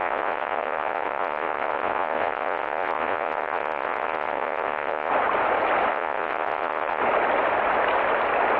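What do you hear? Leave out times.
Shallow stream running steadily over rocks: an even, unbroken rush of water.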